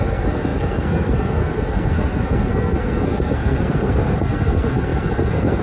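Steady road and engine noise inside a moving car's cabin, mostly a low rumble.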